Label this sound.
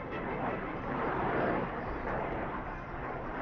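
jet aircraft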